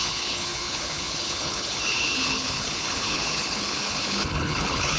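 Power drill running steadily, its bit boring an anchor hole into the floor; the noise starts abruptly.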